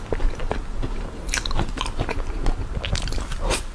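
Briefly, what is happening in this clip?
Close-miked eating sounds of soft chocolate cake with a berry-jam layer: chewing and wet mouth smacks.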